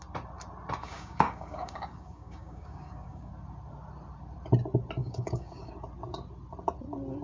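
Spaghetti sauce being poured into a clear plastic measuring cup: scattered light clicks and knocks, with a cluster of louder knocks and plops about four and a half seconds in as the sauce goes in.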